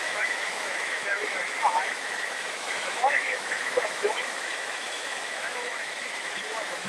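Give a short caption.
Steam cleaner's single-hole nozzle blasting a jet of steam.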